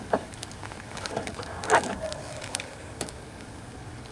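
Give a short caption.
Hands handling the wiring harness and a hose around a newly fitted alternator in an engine bay: scattered light clicks and rustles.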